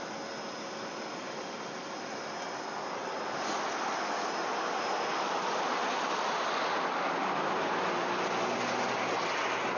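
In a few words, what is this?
ambient noise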